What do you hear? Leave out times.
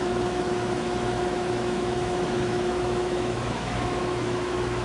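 American Baler 8043-H10-150 horizontal baler running: its electric motor and hydraulic pump give a steady hum with a whine. A few sharp knocks come through.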